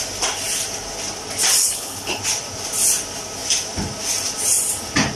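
Batter fritters frying in a pan of oil with a steady sizzle. A few short knocks and clatters come through it, the loudest near the end.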